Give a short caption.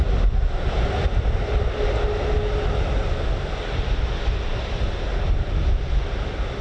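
Jet aircraft engines running.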